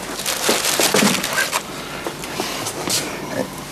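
Paper rustling and crinkling in short, scattered rustles, the clearest about a second in, as a carnation buttonhole is lifted out of its tissue-paper wrapping.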